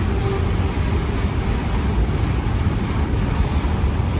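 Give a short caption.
Freight train cars rolling past, a steady rumble of wheels on rail.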